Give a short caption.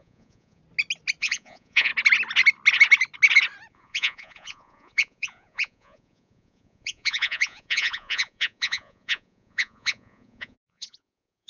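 Mouse squeaking.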